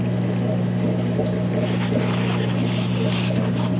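Steady low hum of reef-aquarium equipment such as a pump, with a light haze of water and bubbling noise and small clicks over it.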